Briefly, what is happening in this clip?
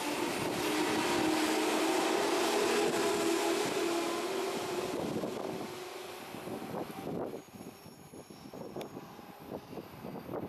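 JNR 115 series electric train pulling away close by. Its wheels knock over the rail joints at a quickening pace and a traction-motor whine rises in pitch as it gathers speed.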